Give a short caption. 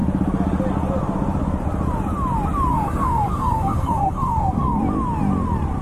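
Motorcycle engine running as the ride pulls away.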